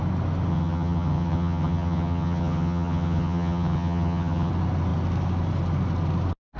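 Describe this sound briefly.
Farm tractor's diesel engine running steadily while pulling a brush hog rotary mower.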